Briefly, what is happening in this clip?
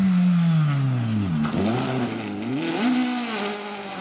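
Rally cars at full attack on a tarmac stage, one after another: engines revving hard, climbing through the gears and dropping away on lift-off and braking, with some tyre squeal.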